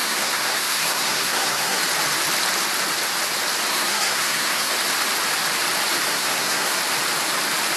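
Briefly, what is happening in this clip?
Spring-fed stream rushing and splashing over boulders in small cascades, a steady noise.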